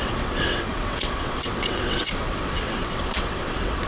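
Scattered sharp clicks and ticks, about six in all, from tool and metal parts on the underside of a Singer 301A sewing machine as its feed-dog height adjustment is worked. The loudest comes about a second in and another about three and a third seconds in, with a quick cluster around two seconds.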